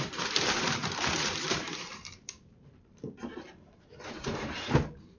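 Packing paper crinkling and rustling as it is pulled out of a shipping box, then a few lighter rustles and small knocks, with one sharper knock near the end.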